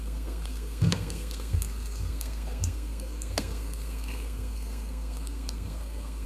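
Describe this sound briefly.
Hot oil sizzling and crackling around batter-coated potato fritters (batata vada) as they deep-fry and are turned over with a perforated metal skimmer.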